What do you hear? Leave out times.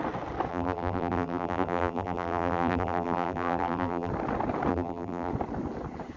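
Jet engines of a FlySafair Boeing 737 at takeoff thrust as it climbs away after takeoff.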